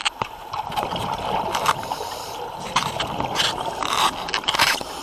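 Underwater wet welding heard from the water: irregular sharp crackles and short bursts of bubbling as a diver welds a sacrificial anode.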